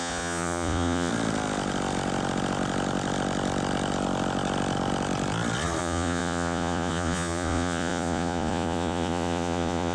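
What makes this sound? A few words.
chainsaw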